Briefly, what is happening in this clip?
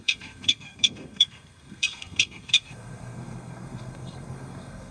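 Prairie dog alarm call.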